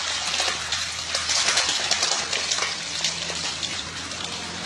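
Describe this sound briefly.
Water splashing and churning as a dense mass of catfish thrash at the surface while feeding.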